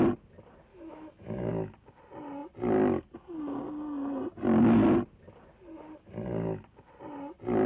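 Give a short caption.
Animal calls in three runs.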